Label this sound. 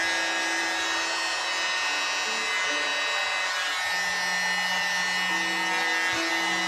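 small motor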